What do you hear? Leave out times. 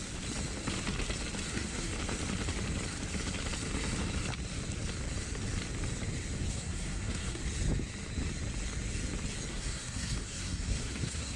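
Wind rushing over the microphone and rolling noise from riding fast downhill, with a few brief knocks.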